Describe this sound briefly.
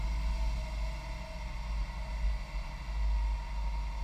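Large tractor on dual wheels running steadily under load as it drives over a silage pile to pack chopped alfalfa, a low rumble heard from the cab.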